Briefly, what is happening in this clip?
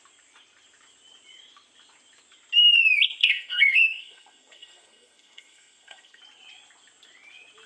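Oriental magpie-robin (kacer) singing.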